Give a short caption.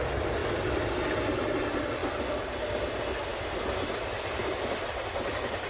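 Container flatcars of a freight train rolling past with a steady clatter of wheels on the rails.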